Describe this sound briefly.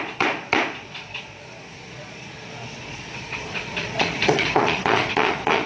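Small hammer tapping inlay pieces into a wooden bed panel.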